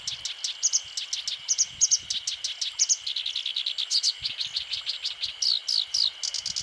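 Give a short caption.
Black-browed reed warbler singing: rapid runs of short, varied high notes delivered in bursts.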